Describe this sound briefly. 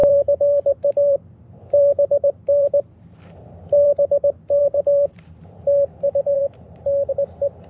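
Morse code (CW) from a portable QRP ham radio on the 20-meter band: one steady mid-pitched tone keyed on and off in dots and dashes, sent in groups with short pauses between them.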